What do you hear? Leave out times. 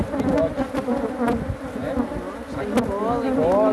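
Honeybees from an opened, defensive colony buzzing in a steady drone, with single bees flying close past the microphone in rising and falling whines. A few light clicks come from the hive frames and tool.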